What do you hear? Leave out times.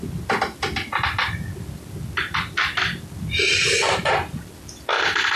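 Scattered light knocks, taps and clicks of small objects being handled close to the microphone.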